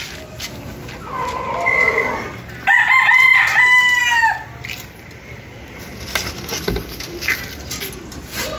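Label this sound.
rooster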